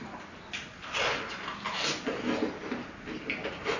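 Tableware being handled at a table: a handful of short, light clicks and taps about half a second to a second apart.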